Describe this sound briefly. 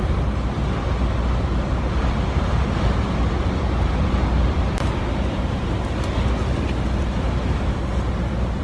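Steady low road and engine noise inside a lorry cab cruising at motorway speed, with no sudden events.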